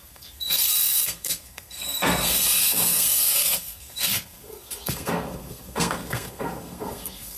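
DeWalt cordless drill motor run in two short bursts, about half a second and then about a second and a half, while the keyless chuck is held by hand to tighten it on a 1/8-inch bit. Scattered clicks and handling knocks follow.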